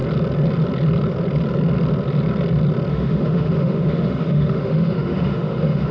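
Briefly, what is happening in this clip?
Steady muffled rumble and low hum of a road bike climbing slowly on wet asphalt, as picked up by a camera mounted on the bike, with a few faint ticks.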